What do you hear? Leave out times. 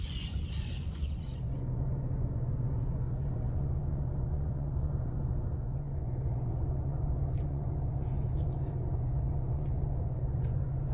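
Cadillac CT4-V Blackwing's twin-turbo V6 running at a steady pitch, heard from inside the cabin as an even drone, with a few sharp clicks scattered through it.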